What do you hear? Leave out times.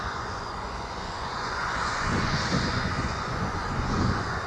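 Twin Williams FJ44 turbofans of a Cessna Citation C525 business jet running at taxi power: a steady high whine over a low rumble.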